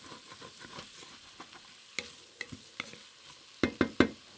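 A wooden spatula stirs and scrapes diced onion, carrot and celery in an enamelled Dutch oven, over a soft sizzle of the vegetables softening in fat. It is scraping up the browned fond from the pot's bottom. There are several sharper scrapes and knocks of the spatula against the pot, a cluster of them near the end.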